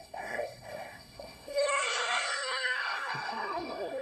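A young child's voice: a few short sounds, then about two seconds in a long wail that slowly falls in pitch.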